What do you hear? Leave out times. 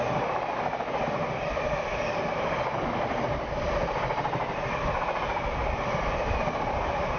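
A train running on the rails, its wheels and running gear clattering loudly and steadily.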